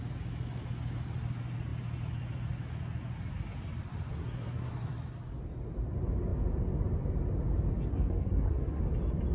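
Car driving, a steady engine and road hum. About five and a half seconds in it changes to the heavier low tyre-and-road rumble heard inside the cabin at expressway speed.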